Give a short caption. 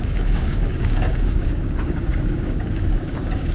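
Steady outdoor background noise: a low rumble with a hiss and faint scattered ticks over it.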